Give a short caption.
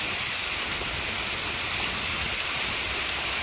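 Floodwater rushing and splashing along the side of a vehicle as it wades through a flooded street.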